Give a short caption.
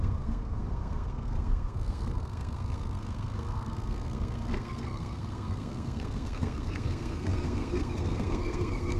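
Steady road and tyre rumble from an early-1970s Peugeot UJ-10 ten-speed bicycle being ridden.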